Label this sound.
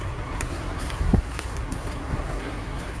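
footsteps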